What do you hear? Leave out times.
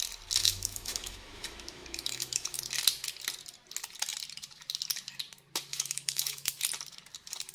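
Foil-backed plastic candy blister pack crinkling and crackling in the hands as the foil backing is peeled away, in quick irregular crackles.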